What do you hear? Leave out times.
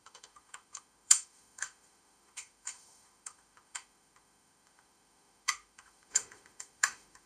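Irregular small clicks and ticks of a screwdriver working the printhead retaining screws on an Epson L805 printer.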